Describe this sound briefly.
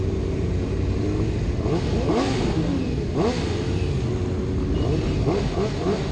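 Sport-bike engines in a slow-rolling group ride.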